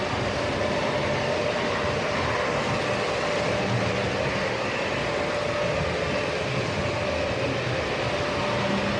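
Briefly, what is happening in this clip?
O-scale model trains running past on three-rail track.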